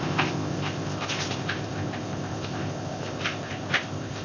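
A puppy scrabbling and tugging at a plush toy, its claws making irregular light clicks and taps on the rug and hard floor, over a steady low hum.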